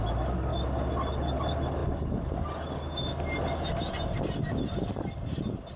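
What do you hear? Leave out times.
Komatsu D65P crawler bulldozer working: its diesel engine running steadily under load, with squealing and clanking from the steel tracks.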